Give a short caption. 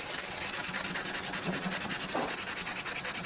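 Scotch-Brite pad scrubbing back and forth over the rusty steel blade of an 1860s Disston hand saw, scouring off rust.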